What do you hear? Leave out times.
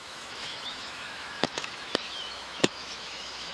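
Outdoor ambience: faint bird chirps over a steady hiss, broken by a string of about nine sharp clicks at uneven intervals.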